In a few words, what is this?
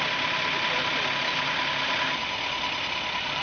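fire truck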